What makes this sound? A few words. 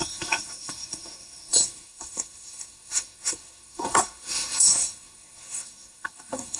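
cordless drill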